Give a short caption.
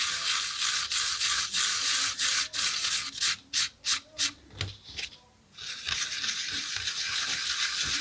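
Abrasive sanding sponge scrubbing back and forth over a small curved metal nameplate, sanding back overfilled black paint.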